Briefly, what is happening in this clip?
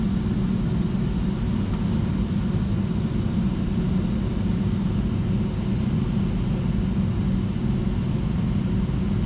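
Steady low rumble inside an airliner's cabin as it taxis on idling jet engines, with a faint steady hum over it.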